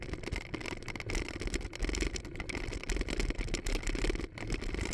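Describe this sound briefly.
Moped engine running as it is ridden over a dirt track, the engine note rising and falling, with heavy wind and road noise on the microphone.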